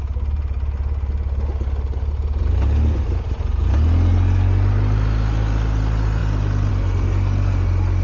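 ATV engine running on the trail, its note rising about three and a half seconds in and then holding steadier and a little louder as it picks up speed.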